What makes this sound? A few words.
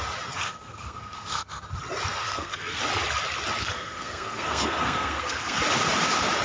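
ocean waves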